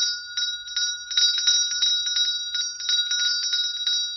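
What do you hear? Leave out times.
Old-fashioned door bell ringing continuously on one medium note, its clapper striking rapidly.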